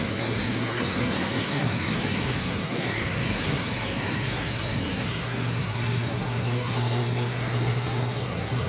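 A steady engine drone, a low hum that slowly shifts in pitch and grows a little louder near the end, over a constant hiss.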